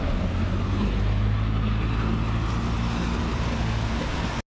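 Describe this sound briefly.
Bus engine running with a steady low hum as it passes on a wet street, over a steady hiss.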